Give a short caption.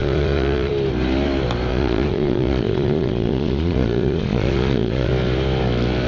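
Kawasaki KLX110 pit bike's small four-stroke single-cylinder engine under hard riding, revving up and down over and over as the throttle opens and closes and the gears change.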